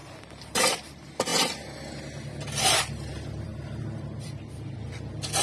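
Metallic clattering and scraping from the steel frame of a mobile cinder-block making machine: five short, loud bursts, with a steady low hum setting in about one and a half seconds in.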